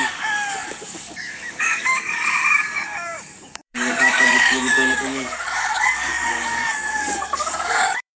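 Several gamecocks crowing over one another, long crows overlapping. The sound breaks off abruptly about three and a half seconds in, picks up again with more crowing, and cuts off suddenly near the end.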